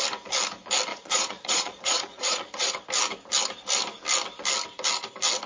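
Socket ratchet worked back and forth in quick short strokes, an even run of pawl clicking at about three bursts a second, spinning out a freed bolt from a mower's gearbox housing.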